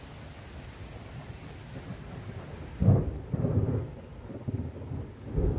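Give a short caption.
Heavy rain falling steadily through a thunderstorm.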